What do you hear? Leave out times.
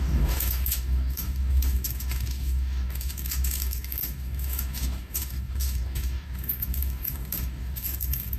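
Rustling and crackling of Japanese cedar sprigs and a dry twig wreath base being handled.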